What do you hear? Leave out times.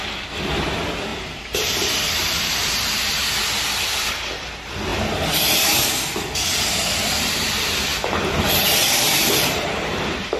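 Rug-cleaning extraction machine running.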